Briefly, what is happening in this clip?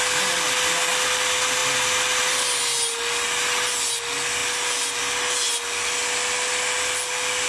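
Angle grinder running with an abrasive disc, grinding a water buffalo horn karambit blank: a steady motor whine over a constant gritty hiss.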